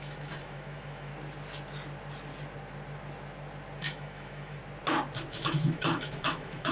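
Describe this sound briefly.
Metal spatulas knocking and scraping on a rolled-ice-cream cold plate as ingredients are chopped and worked into the cream. The sound comes as scattered sharp taps.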